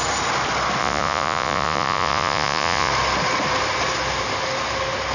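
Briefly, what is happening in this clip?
Kyoto Tango Railway KTR001 'Tango Explorer' diesel train approaching, passing close and moving away. It grows steadily louder, with a low engine hum throughout.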